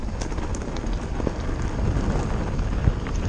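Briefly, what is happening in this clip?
Mountain bike rolling fast down a dirt and stony forest trail: steady tyre noise with scattered clicks and rattles from stones and the bike, and wind rumbling on the microphone.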